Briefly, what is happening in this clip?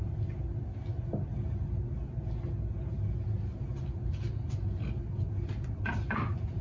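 Cut wooden blanks knocking against each other as they are handled and set down on a stack.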